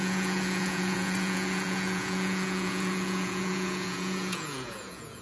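Electric countertop blender (mixer grinder) running at a steady pitch, blending milk with coffee and sugar into a shake. About four and a half seconds in it is switched off and its whine falls in pitch as the motor spins down.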